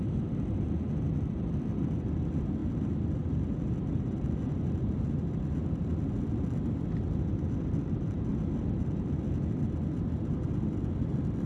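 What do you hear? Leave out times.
Steady airliner cabin noise during the climb-out: an even low rumble of engines and rushing air, heard from inside the cabin.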